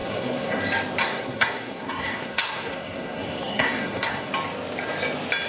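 Goat brain (magaz) frying in desi ghee on a large flat tawa griddle, sizzling steadily. From about half a second in, a spatula strikes and scrapes the tawa in a series of irregular ringing clanks, the cook's typical tak-tak on the griddle.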